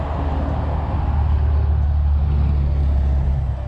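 Low rumble of a passing road vehicle, swelling through the middle and easing near the end.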